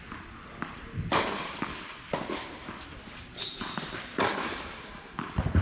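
Tennis rally: a tennis ball struck sharply by rackets about every one to two seconds, with fainter bounce clicks between, and a few dull thumps near the end.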